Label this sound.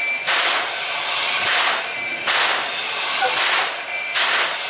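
steam locomotive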